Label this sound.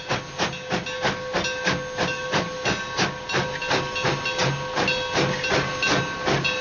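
steam locomotive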